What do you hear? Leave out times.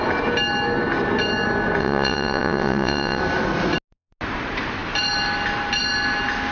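NJ Transit Comet IV cab car arriving at a station platform.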